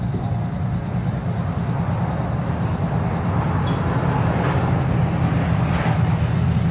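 Vehicle engines idling with a steady low rumble, from a fire truck and police patrol vehicles waiting to pull out, with a few short hiss-like noises in the second half.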